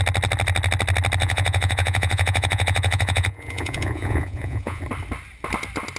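Paintball marker firing a rapid, evenly spaced stream of shots, many a second, for about three and a half seconds, then stopping. Quieter, scattered pops follow.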